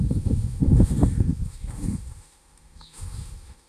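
Footsteps on a gravel path with low rumbling noise on the phone's microphone, loud for the first two seconds and then dying away.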